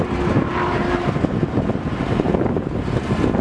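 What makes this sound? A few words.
truck engine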